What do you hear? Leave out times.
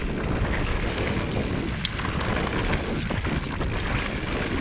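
Wind rushing over the microphone mixed with the rumble and rattle of a mountain bike being ridden over a rough dirt trail, as a steady loud noise that swells and dips.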